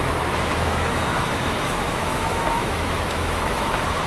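Steady low mechanical hum and rushing noise of a hen house's running machinery and ventilation fans.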